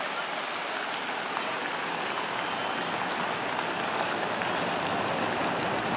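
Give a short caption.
Steady rushing outdoor noise of a busy city plaza, with indistinct crowd voices mixed in.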